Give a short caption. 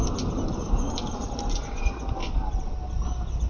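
A rapid, continuous run of short high chirps.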